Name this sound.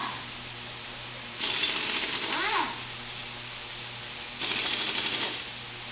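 impact wrench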